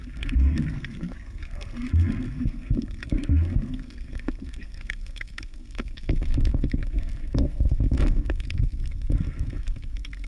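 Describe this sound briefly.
Muffled water sloshing and gurgling heard from a camera held underwater.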